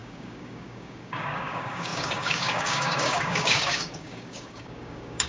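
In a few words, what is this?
toaster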